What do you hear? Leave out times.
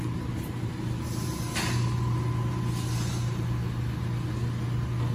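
Steady low mechanical hum of garage machinery.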